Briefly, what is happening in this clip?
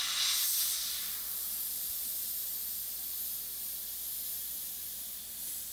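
Iwata HP-CS Eclipse gravity-feed airbrush spraying paint: a steady hiss of air from the nozzle.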